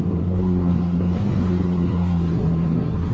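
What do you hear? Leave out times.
Jet ski engine running at speed, with water rushing under the hull.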